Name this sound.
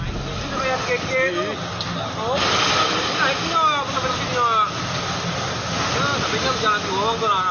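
wind and waves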